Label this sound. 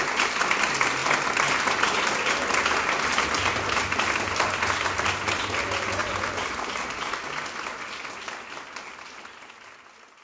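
applause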